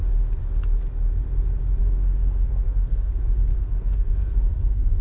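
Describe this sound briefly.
Car driving on snow-covered roads: a steady low rumble of engine and tyres.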